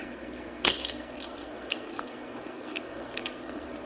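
A sharp clink of a steel bowl set down about a second in, then faint scattered clicks and soft squishing as a hand mixes and squeezes water-soaked rice (pakhala) in the steel bowl.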